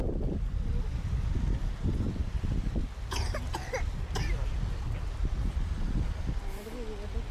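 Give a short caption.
Wind buffeting the microphone outdoors, a heavy steady rumble, with people talking indistinctly now and then.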